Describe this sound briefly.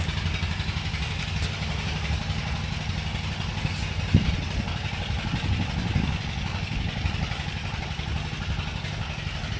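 An engine running steadily.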